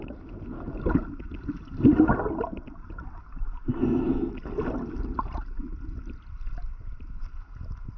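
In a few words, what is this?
water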